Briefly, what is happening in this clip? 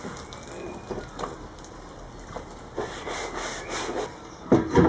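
A wide bristle brush sweeping over a plywood sheet in runs of quick strokes, mixed with knocks and scrapes from plywood and sticks being handled. Birds chirp now and then.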